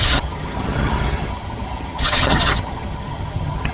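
Two short rubbing scrapes of a hand against a hard surface, each about half a second, about two seconds apart, then a faint click near the end.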